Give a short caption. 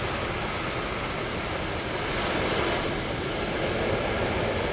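Radio-controlled model jet's engine running with a high whine that rises and falls with the throttle as it taxis.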